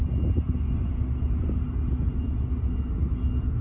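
Steady low rumble with a constant hum from the running engines of the Irish Ferries ship Ulysses.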